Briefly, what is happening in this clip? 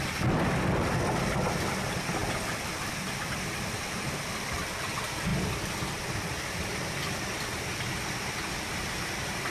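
Torrential rain in a thunderstorm: a steady hiss of rain pouring down.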